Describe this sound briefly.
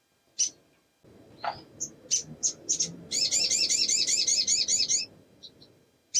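Female olive-backed sunbird calling in breeding condition.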